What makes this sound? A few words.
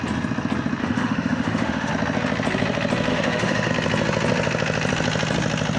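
tractor engine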